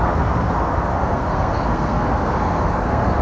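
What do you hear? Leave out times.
Wind blowing across the microphone: a steady rushing noise with a low, fluttering rumble underneath.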